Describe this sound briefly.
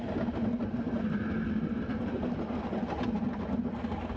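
Metre-gauge train running along the track, heard from inside the rear cab: a steady low rumble and hum of the wheels and running gear, with a few sharp clicks along the way.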